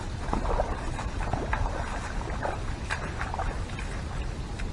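Irregular splashes and sloshes of a person wading through shallow lake water and stepping onto a weedy bank, over a steady low rumble.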